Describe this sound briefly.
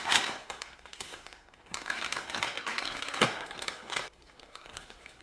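Plastic food pouches crinkling and rustling in repeated bursts as they are handled and packed into a plastic storage basket. Before that, a quiet steady hum with a single sharp click.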